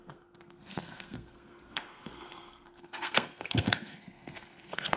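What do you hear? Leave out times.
Cardboard box and its packaging being opened by hand: irregular rustling, crinkling and tearing, with scattered sharp knocks, over a faint steady hum.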